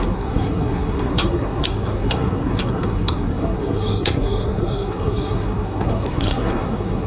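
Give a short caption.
A person chewing and biting into a piece of grilled poultry, with scattered small wet clicks and smacks of mouth and tearing meat.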